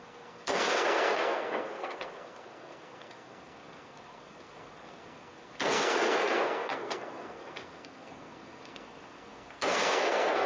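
Colt AR-15 A2 rifle firing 5.56 NATO rounds semi-automatically: three single shots about four to five seconds apart, each a sharp crack that trails off in a long echo.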